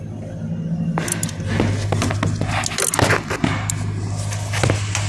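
Hand tools clinking and knocking against an AC compressor and its mounting bolts as it is fitted: a run of sharp metallic clicks through the middle, over a steady low hum. The sound cuts out briefly near the end.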